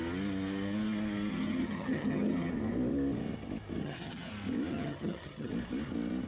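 Enduro dirt bike engine running under way, held at a steady pitch for about two seconds near the start, then revving up and down repeatedly as the throttle is worked.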